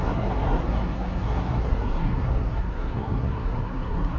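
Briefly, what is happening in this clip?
Steady road and wind noise of a moving vehicle, with a constant low rumble.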